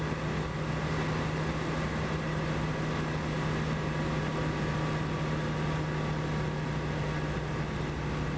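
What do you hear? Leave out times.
Single-engine light aircraft's engine and propeller droning steadily in flight, a constant low hum over an even rush of noise.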